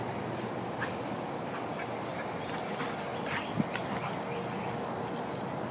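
Two coonhounds wrestling and chasing on grass: faint scuffling and soft thumps of paws over a steady outdoor hiss.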